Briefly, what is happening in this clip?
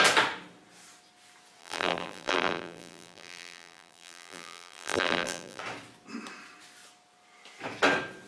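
A heavy rock being shifted and turned by hand in the carriage of a 30-inch Covington rock saw.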